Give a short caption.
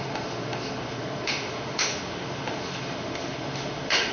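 Utensils stirring flour and egg in a stainless steel KitchenAid mixer bowl, with about seven sharp clinks of metal against the bowl at uneven intervals.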